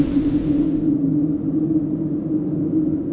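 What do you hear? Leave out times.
Low, steady drone of an eerie background sound bed, slowly fading out.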